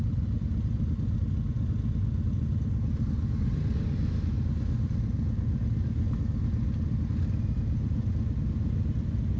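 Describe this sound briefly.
Kawasaki KFX 700 quad's V-twin engine running steadily at low revs, close to the microphone.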